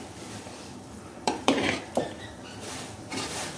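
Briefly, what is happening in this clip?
A metal spoon stirring and fluffing cooked rice in an aluminium pressure cooker pot, clinking and scraping against the pot in irregular knocks.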